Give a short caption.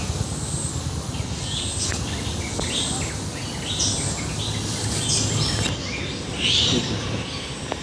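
Outdoor ambience around an open hive: birds chirping here and there over a steady low hum of honeybees, with a few faint clicks.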